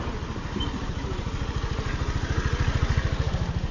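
A motor vehicle engine running close by with a steady, rapid low pulse, growing louder to a peak about three seconds in, then easing off.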